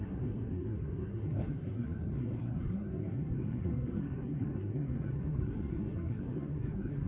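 Airliner cabin noise while taxiing after landing: a steady low rumble of the engines and airframe heard from inside the cabin, with faint steady whine tones above it.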